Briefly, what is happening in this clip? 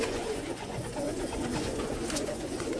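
A flock of domestic fancy pigeons cooing, many low coos overlapping into a continuous burbling chorus.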